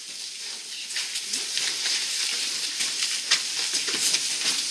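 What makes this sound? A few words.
children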